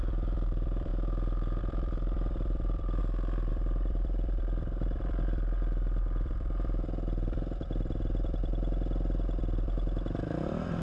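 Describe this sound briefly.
Yamaha 250 dirt bike engine revving in rising and falling surges.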